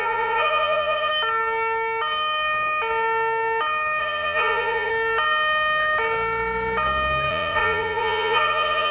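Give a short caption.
Police armoured truck's two-tone siren alternating steadily and rapidly between a high and a low note.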